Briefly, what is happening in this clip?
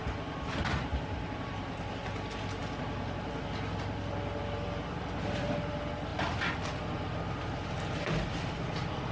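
Washing machine running: a steady low hum that slowly grows louder.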